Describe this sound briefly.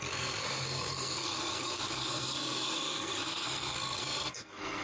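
Wood lathe running with a steady low hum.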